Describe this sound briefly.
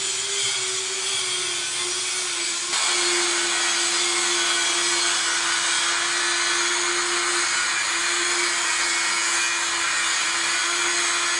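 Angle grinder cutting through old metal water pipe: a steady motor tone under a harsh, continuous cutting noise, the pitch sagging slightly now and then under load.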